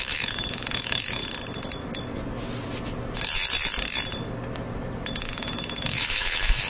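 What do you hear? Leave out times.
Fishing reel drag screaming as line is pulled off, in four runs, each trailing off into slowing clicks.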